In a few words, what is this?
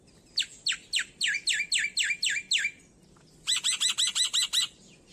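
myna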